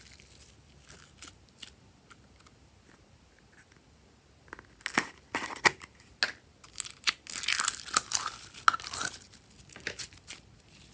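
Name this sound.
slime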